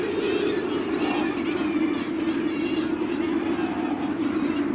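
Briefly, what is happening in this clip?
Glaucous gulls and their downy chicks calling on a seabird cliff, many short overlapping calls.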